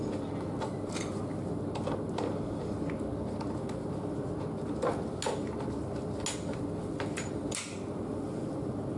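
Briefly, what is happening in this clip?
Sharp metal clicks of a folding hex key fitting onto and turning the bolts of a fender riser on a motorcycle fork leg.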